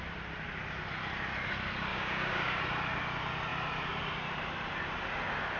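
Road traffic: the steady hiss of a vehicle's tyres and engine on asphalt, growing louder over the first two seconds or so and then holding.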